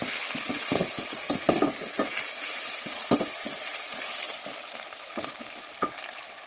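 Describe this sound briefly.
Onions, green chillies and moong dal frying in oil in an aluminium pot, sizzling, while a spatula stirs and scrapes with frequent light knocks against the pot.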